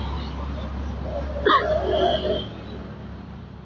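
A woman crying, with a sharp sobbing catch of breath a little under two seconds in and a brief whimper after it; the crying fades toward the end.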